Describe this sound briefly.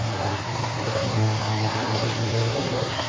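Hornby Dublo OO-gauge model diesel multiple unit running round the track: a steady low electric motor hum over the noise of its wheels on the rails.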